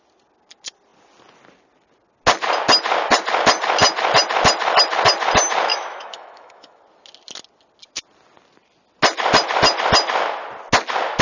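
Ruger LCP II .22 LR pocket pistol fired in two quick strings of about a dozen and about ten shots, three to four shots a second, each string trailing off in an echo. A few small clicks of handling come before the first string.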